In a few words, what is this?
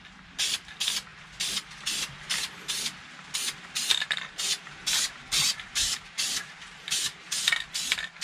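spray can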